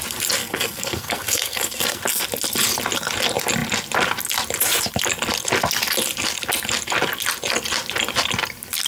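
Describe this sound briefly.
Close-miked chewing and crunching of crispy boneless fried chicken, with many irregular crackly bites.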